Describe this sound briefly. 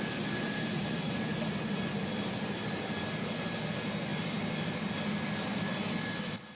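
Toothpaste-tube making machine running at speed, a loud steady mechanical din with a low hum and a thin high whine.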